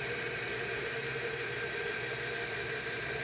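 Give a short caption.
Rikon bandsaw running steadily, its blade cutting slowly through a thick walnut block: a constant motor hum with a high hiss from the blade.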